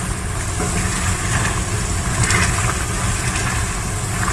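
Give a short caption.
Sugar syrup boiling hard in a stainless steel pan on a gas stove: a steady low rumble with faint scattered bubbling pops.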